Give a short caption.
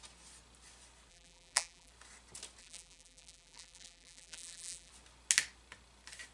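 Scattered small clicks and taps of hands handling model airplane parts and tools on a workbench.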